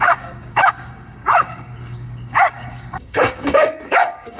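Belgian Malinois barking: a string of about eight short, sharp barks at uneven intervals.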